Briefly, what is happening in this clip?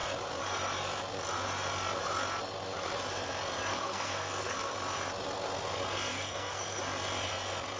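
Bench sander's motor running with a steady hum while a dense dark-wood ring with a brass centre is ground against the abrasive disc. The grinding rasp swells and eases as the ring is pressed on and turned, taking the excess wood off its outside.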